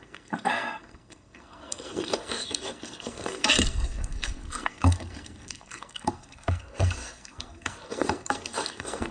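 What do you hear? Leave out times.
Metal fork and spoon clinking and scraping against a glass baking dish while scooping broth, with soft splashes of soup and eating sounds between scattered clicks.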